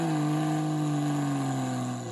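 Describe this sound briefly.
Off-road 4x4's engine revved hard at full throttle.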